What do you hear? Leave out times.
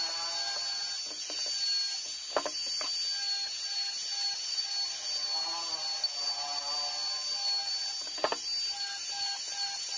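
Handheld trim router running steadily with a high whine as it cuts shallow grooves into a softwood pallet-board top.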